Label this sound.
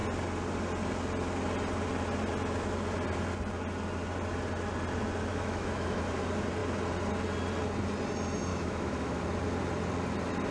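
aircraft engine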